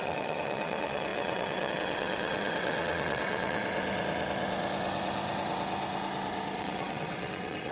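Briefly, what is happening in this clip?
Engine sound module of a radio-controlled scale truck playing a steady diesel truck engine note as the model drives.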